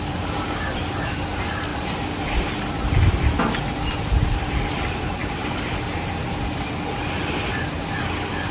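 Insect chorus of cicadas or crickets: a high, steady trill that swells and fades in long pulses, every second or two. Beneath it are a faint low hum and a few soft low thumps.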